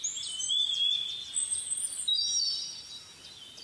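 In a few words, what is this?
bird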